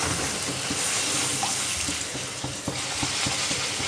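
Gol gappe puris deep-frying in hot oil in a steel kadhai over high heat: a steady, quiet sizzle with small crackles. A sharp click right at the start.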